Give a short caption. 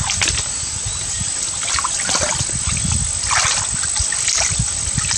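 Shallow stream water sloshing and splashing in irregular bursts as someone wades and gropes in it by hand, over a steady trickle.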